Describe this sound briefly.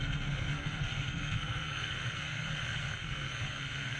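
Motorcycle engines revving, their pitch rising and falling as the bikes pull away.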